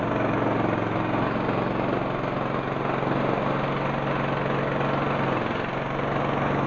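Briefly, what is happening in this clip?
WIC straw bedding chopper starting up and running steadily. Part way through, its sound turns rougher and noisier while it shreds the bale and blows straw into the stalls.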